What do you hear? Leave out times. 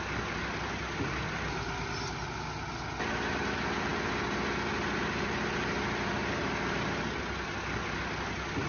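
Heavy diesel engines of a bulldozer and dump trucks running steadily, the engine sound changing abruptly a few times.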